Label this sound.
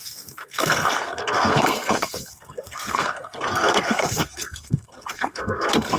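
water lapping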